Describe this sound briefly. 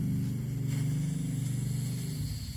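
Small novelty firework burning in a metal bucket: a steady hiss with a low buzzing tone as it sprays sparks.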